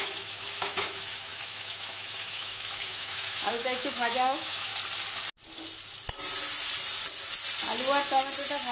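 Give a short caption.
Potato wedges frying in hot oil in a metal kadai: a steady sizzle, stirred with a metal spatula.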